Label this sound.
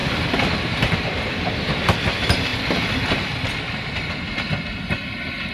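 diesel locomotive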